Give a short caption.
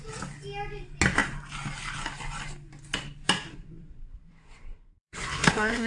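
A metal spoon scraping and clinking against the sides and bottom of a stainless steel saucepan, stirring a thick chocolate mixture of condensed milk and cocoa powder as it cooks down and thickens.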